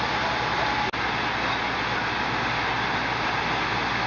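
Steady rushing noise of a building fire being fought with hoses, with a low engine-like rumble beneath; the sound cuts out briefly about a second in.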